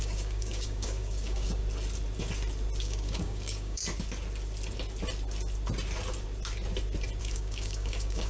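Thick cake batter of flour, oats and grated carrot being stirred by hand in a stainless steel bowl: soft wet squelching with scattered clicks of the utensil against the bowl, the sharpest about three and a half seconds in, over a steady low hum.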